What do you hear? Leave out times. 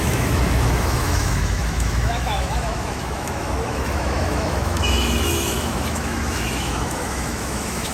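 Roadside traffic: a steady low rumble of passing cars.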